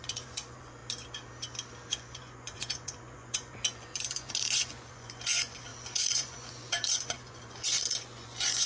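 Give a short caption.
Hand tools working on metal printer parts.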